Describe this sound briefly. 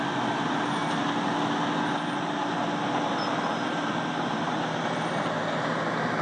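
Machinery running steadily with a constant hum and a continuous noisy rush, unchanging throughout.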